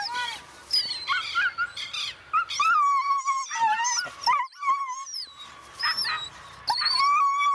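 Several greyhounds whining and yelping in high, drawn-out cries that overlap one another, held on leads and eager to be let loose after a hare.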